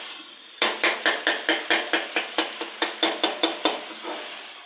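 A rapid, even run of about fifteen sharp knocks, about five a second, from a kitchen utensil striking repeatedly, stopping about four seconds in, with one more sharp click near the end.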